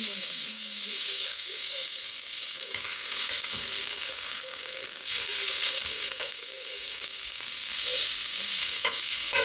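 Thin slices of hanwoo beef sirloin sizzling steadily on a hot ribbed grill pan. Metal tongs click against the pan a few times near the end as the meat is turned.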